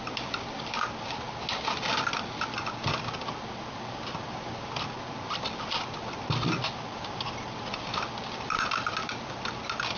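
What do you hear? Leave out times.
Plastic toy monster truck being handled and turned over in the hands: irregular plastic clicks and knocks from its body and wheels, over a faint steady hum.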